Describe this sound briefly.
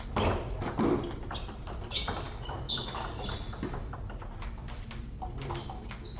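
Table tennis ball clicking off bats and table in rallies, the hits coming in quick irregular runs with short pauses between points.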